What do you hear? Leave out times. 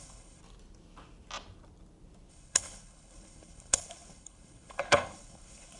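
Sharp scissors snipping off the excess copper conductors of a twisted-pair Ethernet cable at the back of a connector insert.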